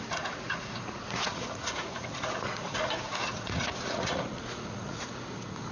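Feet stepping up the rungs of a metal extension ladder during a climb: a series of light knocks with two sharper clanks about three and a half seconds in, over a steady low hum.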